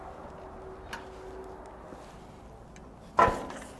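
Low steady background hum, then a single sharp clunk about three and a half seconds in as the CNG dispenser's fuel nozzle is taken off its holder.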